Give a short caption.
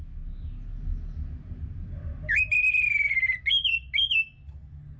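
Orange-headed thrush (anis merah) singing loud, rapid phrases of jumbled whistled notes.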